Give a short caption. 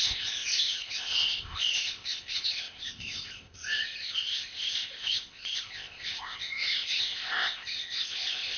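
Common mynas squawking and chattering, many harsh calls overlapping.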